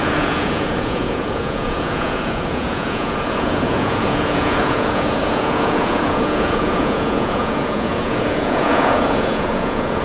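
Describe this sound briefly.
Boeing 787-8's Rolls-Royce Trent 1000 turbofan engines at takeoff thrust: a steady jet roar with a faint hum of fan tones, running through the takeoff roll, lift-off and climb-out and swelling briefly a few times.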